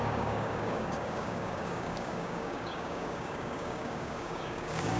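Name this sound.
car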